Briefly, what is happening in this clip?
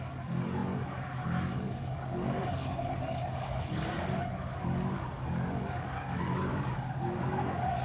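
Pickup truck doing donuts: tyres squealing continuously as they spin, over the engine revving up and dropping again and again.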